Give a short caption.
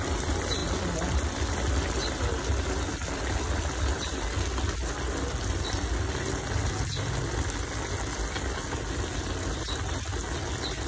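A big pan of chopped duck and herbs cooking in its juices, bubbling and sizzling steadily.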